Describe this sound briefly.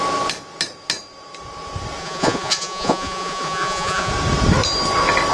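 Hand hammer striking the hot jaw of a pair of blacksmith's tongs on the anvil to bend the jaw outward, each blow a sharp ringing clink. The strikes come in irregular groups.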